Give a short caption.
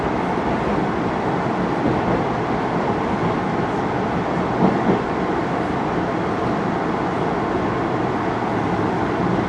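Cabin noise of a JR 733 series electric train running: a steady rumble of wheels on the rails and the car body, with a few small knocks.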